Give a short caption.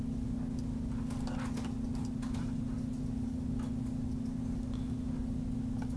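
A steady low electrical hum under the screen recording, with a few faint, scattered computer mouse clicks.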